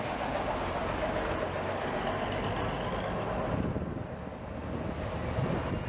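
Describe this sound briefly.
Engines of vintage buses driving past: first a large red bus towing a trailer goes by close.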